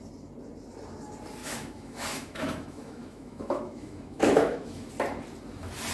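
Marker pen writing on a whiteboard: a string of short, scratchy strokes, with a louder short sound about four and a half seconds in.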